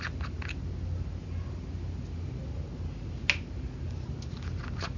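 Small plastic ball-shaped container snapping open with one sharp click about three and a half seconds in, among lighter clicks of the plastic halves being handled.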